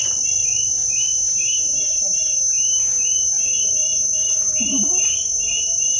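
Insects droning steadily on one high note, with a run of short chirps repeating about three to four times a second.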